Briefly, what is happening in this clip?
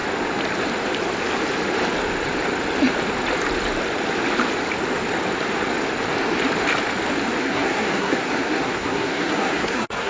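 Shallow river water flowing steadily over the riverbed, a continuous rush, with a few brief clicks.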